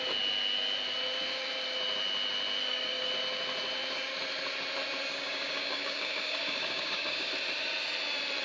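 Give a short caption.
Electric hand mixer running at a steady speed.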